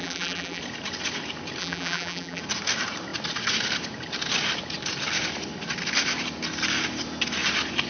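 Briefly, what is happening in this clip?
Snowshoes crunching in snow, step after step at a steady walking pace.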